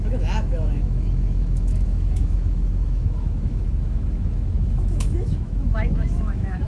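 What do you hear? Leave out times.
Motor cruiser underway: a steady low rumble of its engine and wind on the microphone, with a few faint voices.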